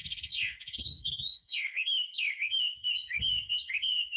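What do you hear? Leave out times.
Chinese hwamei singing: long runs of fast, tightly spaced repeated notes and rolling trills, delivered in several long bursts with short pauses between them.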